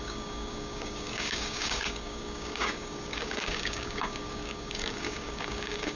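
Irregular light clicks and crinkles, a few a second and some sharper than others, from food and its paper wrapping being handled on the table.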